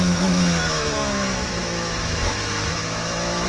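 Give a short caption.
Onboard sound of an IndyCar's Honda 2.2-litre twin-turbo V6 at racing speed, with wind rush.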